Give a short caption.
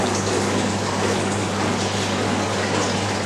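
Rinse water pouring steadily from a soft-serve ice cream machine's dispensing nozzle into a plastic container while the draw handle is held open. Under it runs the steady hum of the machine's beater motor turning in clean mode.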